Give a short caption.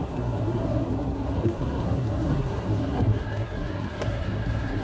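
Steady road and engine noise inside a vehicle cabin at highway speed in rain, a continuous low rumble and hiss.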